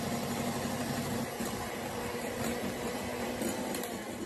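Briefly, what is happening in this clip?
Electric hand mixer running steadily, its beaters whipping egg whites with sugar into meringue in a glass bowl, with a few clicks along the way.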